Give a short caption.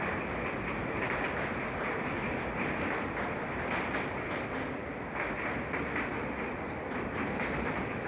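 Passenger train running over a river bridge, heard from aboard: a steady wheel-on-rail rumble with rapid clickety-clack from the rail joints.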